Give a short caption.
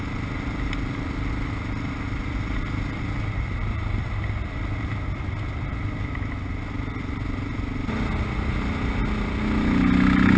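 Dual-sport motorcycle engine running at road speed, its note rising and falling with the throttle, with wind noise underneath.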